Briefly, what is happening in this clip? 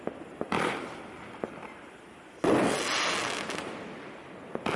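'Dancing Dolphins' consumer aerial firework going off shot after shot.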